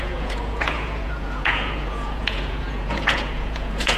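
Slow, rhythmic handclapping, about one clap a second, over a steady low hum.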